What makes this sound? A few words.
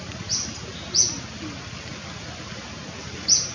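animal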